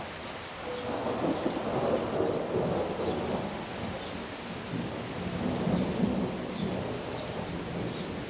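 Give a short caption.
Steady rain falling in a thunderstorm.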